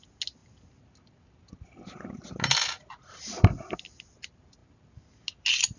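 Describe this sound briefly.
Small hard plastic and metal paintball-marker parts handled on a tabletop: scattered clicks, taps and brief clatters.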